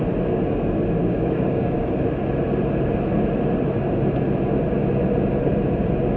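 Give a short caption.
Car driving along a road: steady engine and tyre noise with a low hum.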